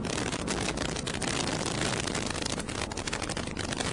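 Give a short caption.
Loud, steady rush of wind and engine noise in flight, with wind buffeting the microphone in rapid, irregular flutters.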